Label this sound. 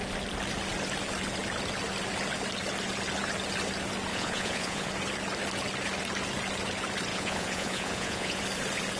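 water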